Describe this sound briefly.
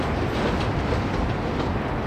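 Freight train's autorack and tank cars rolling slowly past: a steady rumble of steel wheels on the rails, with scattered faint clicks.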